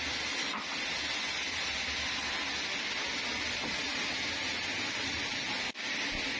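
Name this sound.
band saw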